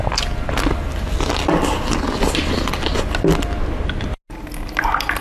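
Close-up biting and chewing of a coated ice cream bar, its hard shell crunching and cracking, with two sharper cracks about one and a half and three seconds in. The sound drops out briefly near the end, then comes back as softer clicks.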